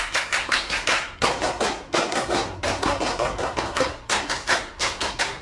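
A group of Indonesian scouts clapping in unison, a fast patterned group clap of about five claps a second broken by short pauses between phrases.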